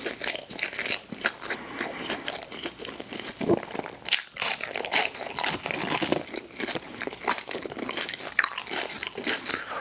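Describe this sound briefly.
Close-miked eating sounds: a person biting into and chewing crunchy fast food, with a continuous run of crackling crunches.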